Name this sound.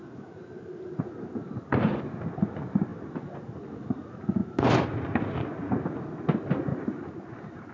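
fireworks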